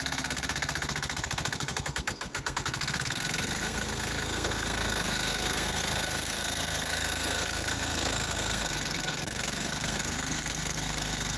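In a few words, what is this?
diesel engine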